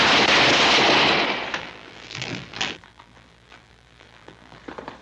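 A sudden loud crash, harsh and noisy, that holds for about a second and then fades, followed by scattered sharp knocks.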